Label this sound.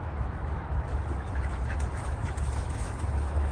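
dog paws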